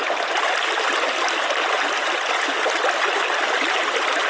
Champsecret, France - Chemin vers la rivière
We were two on this take, We wanted to make one take from the road through the forest path to get to the river.